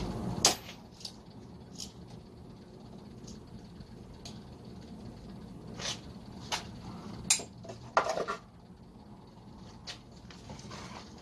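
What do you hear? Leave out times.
Scattered clicks and light knocks of a screwdriver and plastic parts as wires are disconnected from an air compressor's pressure-switch box.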